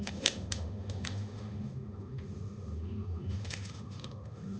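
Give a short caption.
A spoon clicks and scrapes against a glass bowl as the topping is scooped out.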